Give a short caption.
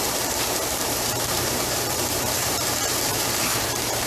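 Diced onions and garlic sizzling steadily in oil in a cast-iron skillet over medium heat, with a low steady hum beneath.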